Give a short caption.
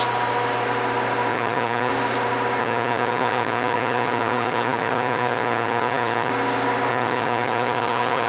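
A shop machine running with a steady hum and a harsher working noise on top.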